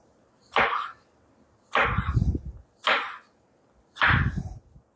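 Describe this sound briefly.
Chef's knife slicing through a cucumber and striking a wooden cutting board.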